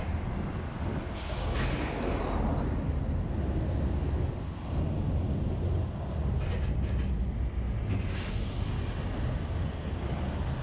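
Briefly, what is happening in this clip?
Scania S650's V8 diesel engine running at low speed as the lorry creeps along, a steady low drone with road noise, broken by three short hisses of air from the truck's brakes.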